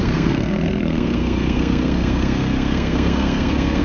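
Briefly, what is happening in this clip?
Dirt bike engine running while riding, its revs rising and falling.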